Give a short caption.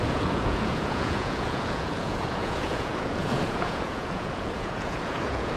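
Sea waves washing and breaking over the rocks close below, with wind buffeting the microphone.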